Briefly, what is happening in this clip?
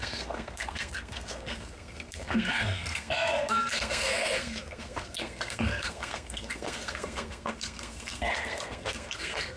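Close-miked eating of pork-bone soup.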